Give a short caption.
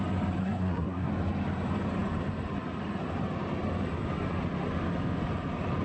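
FMWORLD Bimo X rice combine harvester running under load: engine and threshing machinery droning steadily.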